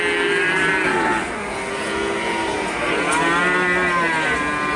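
Cattle mooing: two long moos, one fading out about one and a half seconds in and another starting around three seconds in.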